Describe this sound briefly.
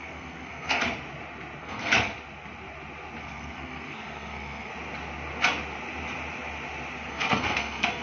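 JCB and Tata 200-class hydraulic excavators digging, their diesel engines running steadily under load, with repeated metallic clanks and knocks from buckets and boom linkages scattered irregularly through the dig.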